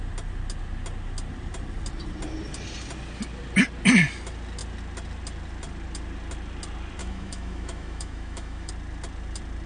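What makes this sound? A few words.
car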